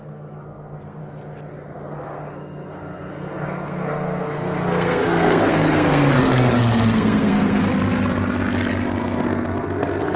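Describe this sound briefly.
Two Supermarine Spitfires' Rolls-Royce V12 piston engines in a low flypast.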